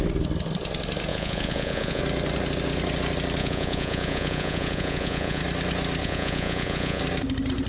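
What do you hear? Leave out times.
Craftsman tiller's small gas engine, choked, catches right away and keeps running.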